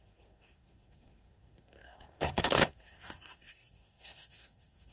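Tarot cards being shuffled in one short burst of rapid flicks about halfway through, with faint rustles of card handling around it.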